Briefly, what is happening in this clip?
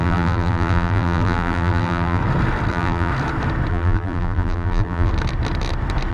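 Suzuki V-Strom 650's V-twin engine accelerating hard from a standstill up through the gears.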